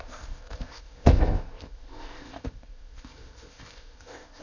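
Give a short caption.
Cardboard shipping case being opened and unpacked by hand.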